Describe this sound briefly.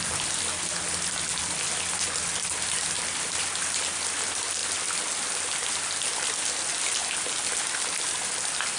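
Heavy rain falling steadily, a dense even hiss full of individual drops pattering on surfaces.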